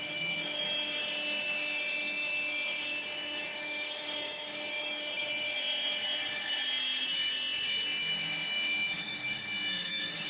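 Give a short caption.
Laguna Swift CNC router's spindle whining steadily as the bit cuts through half-inch plywood, with the rush of the dust collector drawing chips up the hose.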